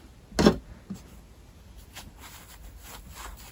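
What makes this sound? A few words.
fabric handling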